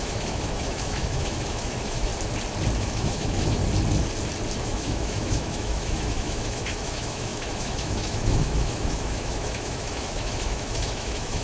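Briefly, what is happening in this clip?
Steady rain falling in a storm, pattering on surfaces, with a low rumble underneath that comes and goes.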